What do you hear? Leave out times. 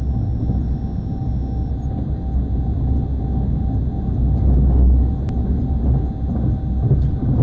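ICE high-speed train running at speed, heard from inside the passenger car: a steady low rumble.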